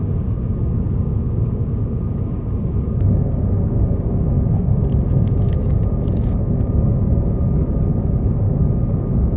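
Steady airliner cabin noise: a loud low rumble with a faint steady tone through it. A paper bag crackles a few times between about two and a half and six and a half seconds in.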